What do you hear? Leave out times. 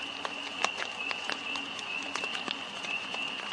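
Irregular patter of raindrops, sharp scattered ticks, over a steady high-pitched trilling in the background.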